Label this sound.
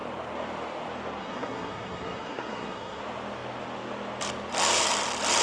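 ratchet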